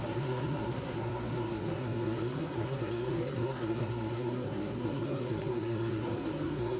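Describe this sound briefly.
Small wood lathe running at a steady speed: a constant motor hum with one unwavering tone.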